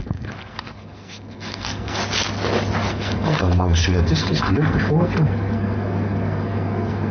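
A few sharp clicks and handling knocks, then a steady low hum sets in about one and a half seconds in, with a brief mumble of voice partway through.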